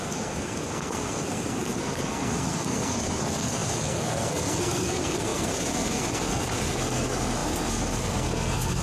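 Street traffic noise: the steady wash of car engines and tyres, getting a little louder toward the middle, with a low engine hum coming in near the end and a few faint clicks.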